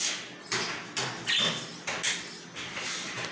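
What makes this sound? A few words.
caged birds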